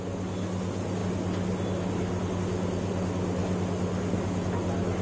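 A steady low mechanical drone with a constant hum, like a motor or fan running.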